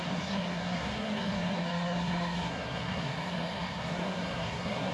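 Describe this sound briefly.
Sawmill engine running steadily.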